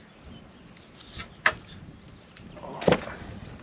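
A handful of sharp knocks and clunks on the old wooden hull as fittings are worked loose, the two loudest about a second and a half apart.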